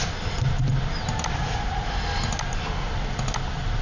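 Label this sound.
mouse click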